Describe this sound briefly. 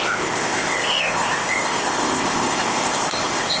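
Small birds chirping.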